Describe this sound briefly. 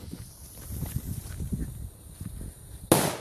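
Footsteps rustling through dry leaves.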